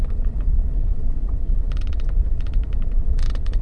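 Rapid runs of small clicks from scrolling the Volvo V40's infotainment letter wheel with the centre-console control knob, one click per letter step. There are a few clicks near the start, a quicker run about two seconds in and another near the end.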